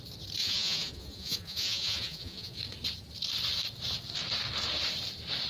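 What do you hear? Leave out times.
Dry sand-and-cement clumps crushed and crumbled in bare hands, a run of short gritty crunches with grains trickling onto the heap on a woven plastic tarp.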